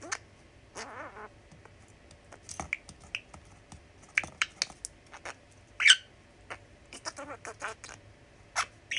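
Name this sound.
budgie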